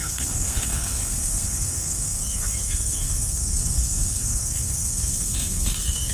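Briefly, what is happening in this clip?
A steady, high-pitched chorus of insects, with short chirps from small birds now and then.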